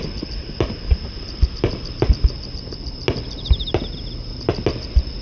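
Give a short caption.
Aerial fireworks shells bursting about 750–800 m away: a long string of sharp, irregular bangs, some in quick pairs.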